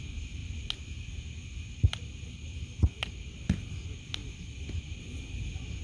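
A volleyball being struck during a rally: about six sharp slaps and thumps over four seconds, the loudest a little past one and a half and two and a half seconds in. Underneath, a steady cricket chorus.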